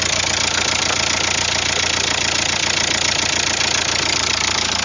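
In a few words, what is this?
diesel engine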